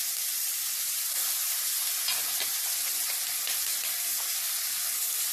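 Chopped red onions and crushed garlic sizzling in hot vegetable oil in a stainless steel pot as they are stirred with a spatula: a steady hiss broken by a scattering of sharp crackles.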